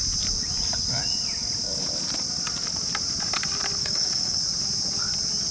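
Steady high-pitched drone of insects in the trees, with scattered light crunches and clicks of footsteps in dry leaf litter.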